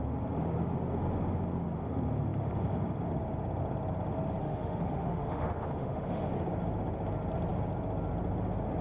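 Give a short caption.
Hino PDG-KV234N2 city bus's diesel engine and drivetrain running steadily as the bus drives along.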